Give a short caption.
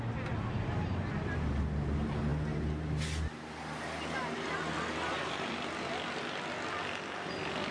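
Busy street-market ambience.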